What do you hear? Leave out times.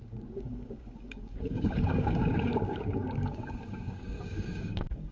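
A scuba diver breathing through a regulator underwater.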